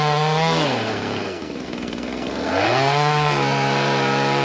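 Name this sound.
chainsaw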